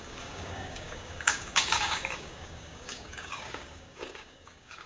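Crisp deep-fried raw potato and sabudana (sago) pakoras crunching as they are broken and chewed: a few short, scattered crackly crunches over a low steady hum.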